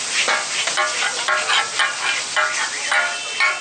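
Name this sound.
spatula on griddle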